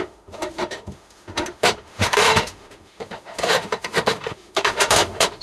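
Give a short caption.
Metal cantilever toolbox being opened and rummaged through: irregular clanks and rattles of hand tools, with several louder clatters.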